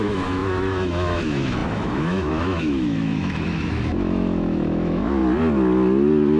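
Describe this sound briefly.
2021 Yamaha YZ250F's 250cc four-stroke single-cylinder engine with an FMF exhaust, under hard riding. The engine note climbs and drops in pitch again and again as the throttle is opened and closed and the gears are shifted.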